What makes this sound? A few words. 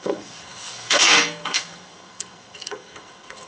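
socket wrench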